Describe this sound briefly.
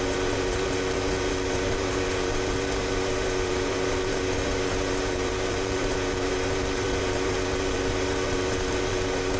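Steady electrical hum, with a few fixed tones over a constant hiss and nothing else happening.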